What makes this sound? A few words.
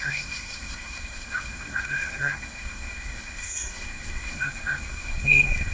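eagle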